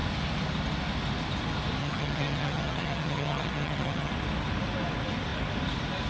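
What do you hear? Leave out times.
Fire apparatus engines running steadily at a fire scene, a constant low drone with a steady hum, with voices talking faintly underneath.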